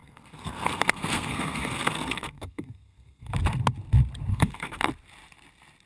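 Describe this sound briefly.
Muffled water noise and scattered knocks picked up by a submerged camera, with two loud bursts of rushing noise late on.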